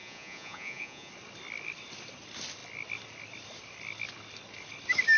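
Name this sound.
frogs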